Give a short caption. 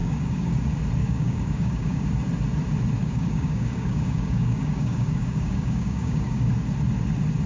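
2003 Carrier gas furnace running fired, with a steady low rumble. Its replacement inducer motor runs smoothly, without the clanking of the worn old motor.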